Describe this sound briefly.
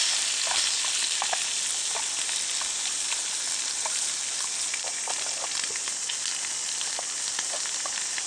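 Bacon sizzling in a small camp frying pan, a steady high hiss, with frequent sharp clicks and taps of tongs against the pan.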